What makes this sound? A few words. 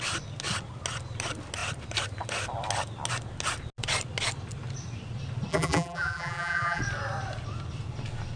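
vegetable peeler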